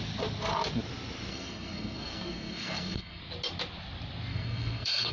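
Scattered metallic clicks and clinks of hand tools and parts as a Denso 2KD common-rail injector is worked in a bench vise, with a sharp click about two and a half seconds in and a ringing clink near the end.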